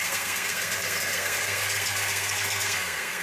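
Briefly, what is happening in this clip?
1996 Sea-Doo XP's two-stroke Rotax twin idling steadily.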